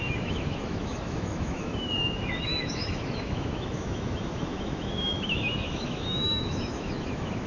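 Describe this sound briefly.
Birds chirping and calling again and again over a steady background hiss of outdoor ambience.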